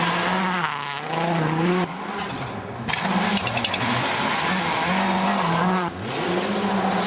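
Mitsubishi Lancer Evolution rally cars sliding through a snowy corner at full throttle, their engines revving hard. The engine pitch holds, drops and climbs again several times as the drivers lift and change gear, over a hiss of spraying snow.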